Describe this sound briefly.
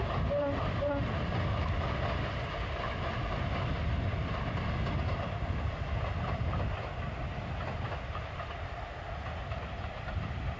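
Class 52 'Western' diesel-hydraulic locomotive D1013 'Western Ranger', with its twin Maybach engines, working past with a train of coaches, its engine note mixed with wheels clattering over the rail joints.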